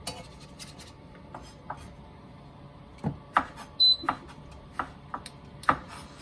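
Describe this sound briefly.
Nonstick frying pan being shifted and jiggled on a glass induction cooktop: scattered knocks and scrapes of the pan.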